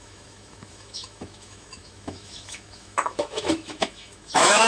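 Electric blender pulsed on briefly near the end, its motor whine rising and then falling as it starts grinding fried onions, yogurt and tomatoes into a paste. Just before, a few light clicks and knocks.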